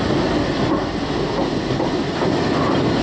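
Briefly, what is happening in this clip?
Steam train on the move, with a Great Western 4200-class 2-8-0 tank engine banking at the rear. It makes a steady rushing, hissing noise with irregular knocks and clatter through it.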